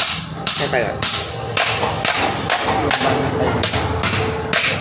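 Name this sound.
knocking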